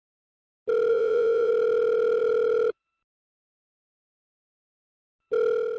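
Phone ringback tone as an outgoing call rings: a steady ring of about two seconds, a pause of about two and a half seconds, then a second ring that fades out after about a second.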